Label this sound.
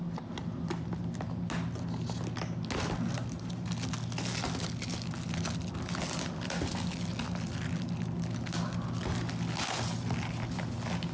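shrink wrap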